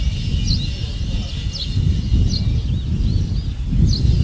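Wind noise on the microphone, with a small bird calling over it in short, high, downward chirps about once a second.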